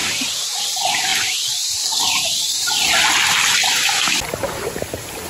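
Shallow stream water trickling, with feet splashing as a person wades through it in the second half.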